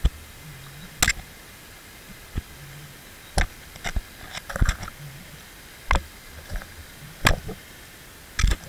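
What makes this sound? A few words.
underwater camera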